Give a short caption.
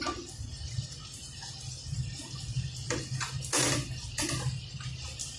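Glutinous rice dough balls shallow-frying in hot oil in a pan: a steady sizzle broken by sharp pops and the click of metal tongs against the pan.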